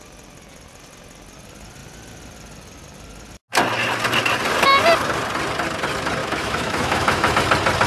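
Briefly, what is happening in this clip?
Vehicle engine sound running with a rapid, even chugging.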